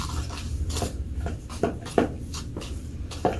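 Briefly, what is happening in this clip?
Spoons stirring in plastic bowls, one of them holding fine craft sand and cornstarch being mixed together: faint, irregular scrapes and light clicks of the spoons against the bowls.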